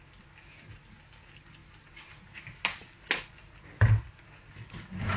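A few sharp clicks and a low knock a little after the middle, then rustling: a plastic squeeze bottle of liquid butter being capped, handled and set down at the stove.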